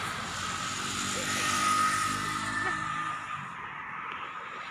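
City bus driving past close by: engine and tyre noise swell to a peak about one and a half seconds in and then fade as it moves away, with a steady whine over the engine.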